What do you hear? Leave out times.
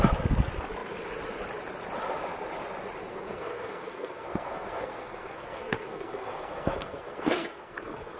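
Small mountain creek running over rocks: a steady rush of flowing water.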